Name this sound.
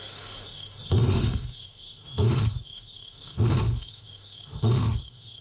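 lion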